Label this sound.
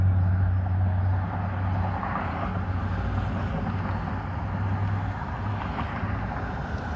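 traffic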